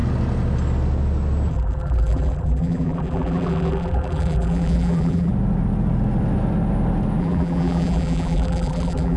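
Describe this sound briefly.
Saen Saep canal passenger boat's engine running steadily with a deep drone.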